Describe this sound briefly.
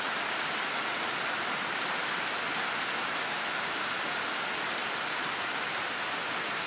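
Heavy tropical rain pouring down steadily, an even hiss of rain on leaves and ground.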